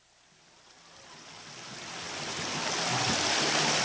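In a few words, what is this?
stream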